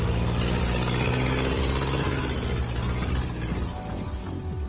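Engine of an off-road SUV running steadily as it drives slowly along a dirt trail.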